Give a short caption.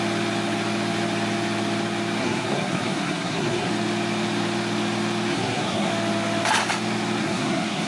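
Avant 635 compact loader's engine running at a steady speed.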